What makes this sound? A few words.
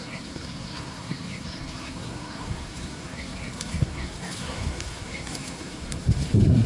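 chicken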